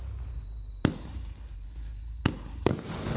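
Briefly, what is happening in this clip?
Argento Orchid 30 mm, 13-shot consumer fireworks battery firing.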